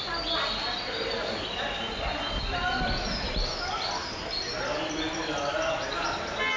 Soundscapes > Urban
AMB Calella, Barcelona, Spain people pass, street, birds LR
Calella, Barcelona, Spain People pass by on the street, birds singing.
Barcelona, birds, Calella, people, Spainpeople